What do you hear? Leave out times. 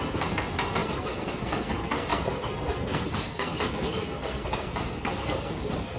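R188 New York City Subway 7 train arriving on an elevated steel line.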